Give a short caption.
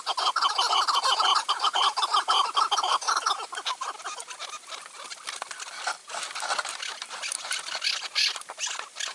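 Chukar partridge calling.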